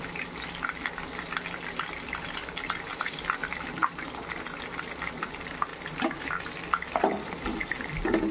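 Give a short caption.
Masala-coated fish pieces shallow-frying in hot oil in a pan, a steady sizzle full of dense crackles and pops.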